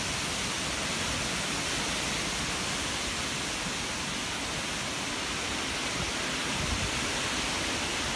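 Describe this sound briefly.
Strong wind gusting through tall leafy trees: a steady rushing hiss of leaves, with a couple of brief low rumbles of wind on the microphone.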